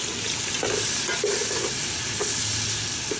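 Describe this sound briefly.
Onion, tomato and spice masala frying in hot oil in a metal pot, sizzling steadily.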